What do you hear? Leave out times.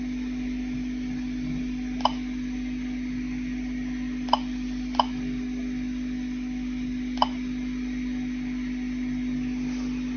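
Geiger-counter dosimeter registering counts: about eleven short, sharp click-beeps at random, uneven intervals, a sparse count rate.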